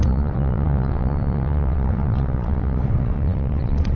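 Steady low rumble of distant city traffic, with a sharp faint click just after the start and another near the end.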